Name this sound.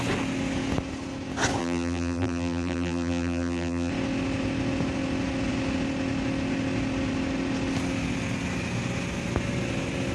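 industrial machinery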